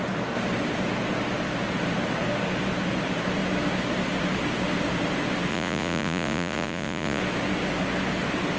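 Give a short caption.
Steady hum of a standing 500-series Shinkansen's air-conditioning and equipment fans, with a low droning tone.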